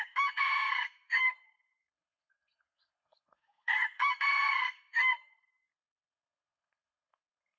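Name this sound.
junglefowl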